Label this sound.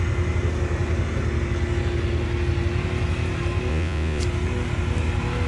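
ATV engine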